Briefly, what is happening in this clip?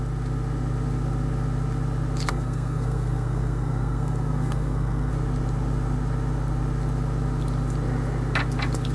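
Small hard plastic cube pieces from a disassembled ShengShou 7x7 clicking and tapping now and then as they are picked up and fitted together by hand.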